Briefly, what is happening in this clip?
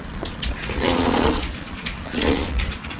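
People slurping and chewing noodles: short wet slurps, several times.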